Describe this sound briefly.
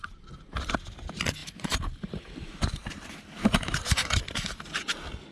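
Dry grass and saw palmetto fronds crunching and scraping against clothing and the camera as a person pushes through dense brush on foot, in a run of irregular rustles and sharp crackles.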